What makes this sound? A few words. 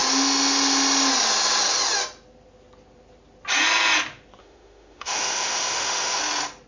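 RC excavator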